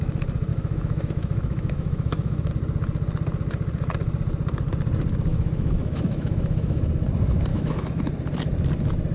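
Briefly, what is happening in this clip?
Vespa Sprint scooter's single-cylinder engine running steadily.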